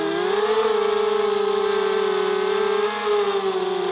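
Mini H4 250 quadcopter's four RCTimer 2300 kV brushless motors spinning 5x3 propellers, heard from the onboard camera: a steady multi-tone whine whose pitches drift apart and together as the throttle is worked, rising briefly about half a second in.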